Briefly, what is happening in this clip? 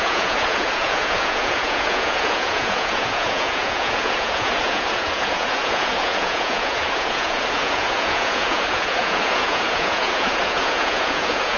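Steady rush of a river running fast over shallow rocky rapids.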